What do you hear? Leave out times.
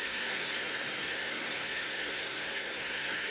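Nimrod maritime patrol aircraft's Rolls-Royce Spey turbofan engines running on the ground, a steady loud jet noise with a high whine.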